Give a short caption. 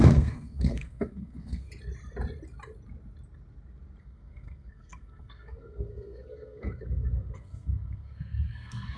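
Driving noise inside a car's cabin.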